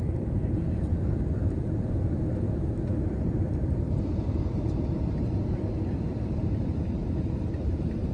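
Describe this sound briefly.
Steady low cabin noise inside an Airbus A320-214 in flight: its CFM56-5B turbofan engines and the rush of air past the fuselage, heard from a window seat over the wing.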